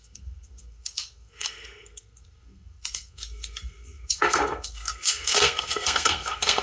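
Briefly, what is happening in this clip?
Clear plastic protective sleeve being worked off a small aluminium device. A few light clicks and taps come first.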